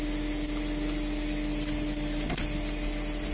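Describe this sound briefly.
Fishing boat machinery running with a steady, even hum, one clear tone held throughout.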